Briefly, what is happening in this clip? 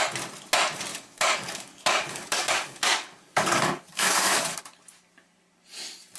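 A hammer striking the cement mixer motor as a part is put back into it.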